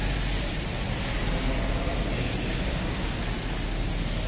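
Steady hiss with a low rumble underneath and no distinct events.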